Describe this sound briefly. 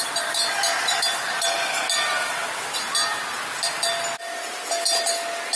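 Irregular metallic clinking, like a small hand bell or cowbell struck again and again, many strikes with a ringing tone that hangs on after them.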